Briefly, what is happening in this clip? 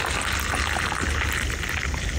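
Coffee being poured from a small titanium French-press cup into a mug: a faint trickle that thins and fades, with small light pops.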